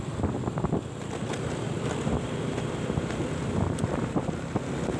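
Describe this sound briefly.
Wind buffeting the microphone on a moving motorcycle, over the steady running of the engine and road noise from traffic.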